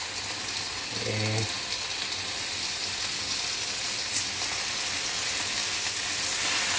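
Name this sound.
frying bacon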